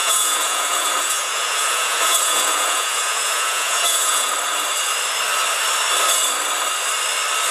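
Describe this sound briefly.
Evolution RAGE4 chop saw cutting through a 30 mm square bar of mild steel.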